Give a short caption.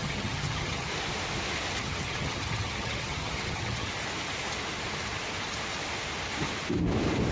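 Heavy rain falling steadily, with thunder rumbling several times.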